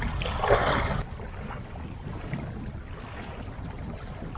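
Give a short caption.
Lake water lapping and splashing around a person standing in it, with small waves washing on a stony shore and a few short splashes.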